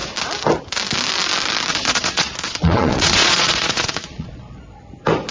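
A multi-shot aerial firework cake firing: about four sharp bangs a second or two apart, each trailed by a crackling fizz that lasts a second or more.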